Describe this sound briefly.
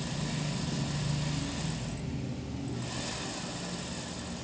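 Industrial sewing machine running steadily as it stitches loose hair into a weft, with a low motor hum beneath the stitching.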